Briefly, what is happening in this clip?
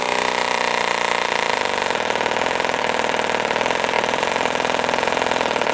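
1945 Rocket Victor .453 cu in (7.37 cc) two-stroke spark-ignition model engine swinging a 13x6 wooden propeller, catching at once when started and running steadily.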